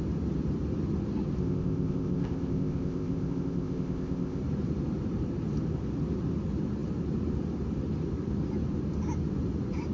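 Steady low rumble inside the passenger cabin of an Airbus A321-231 airliner, the noise of its IAE V2500 jet engines and airflow.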